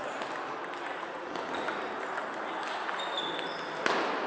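Table tennis balls clicking off bats and tables from several tables at once, irregular and overlapping, over the steady murmur of a busy sports hall. A single louder knock comes about four seconds in.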